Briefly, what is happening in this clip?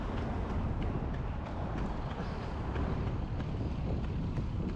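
Steady low rumble of wind buffeting the microphone while running alongside a runner, with faint ticks of footfalls through it.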